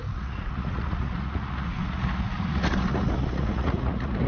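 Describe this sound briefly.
Wind rushing over the microphone of a GoPro on a racing bicycle moving at about 25 to 28 mph: a loud, steady roar heaviest in the low end.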